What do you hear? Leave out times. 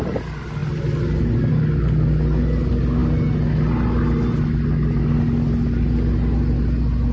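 Steady engine drone of a water-scooping firefighting aircraft skimming the sea surface to take on water.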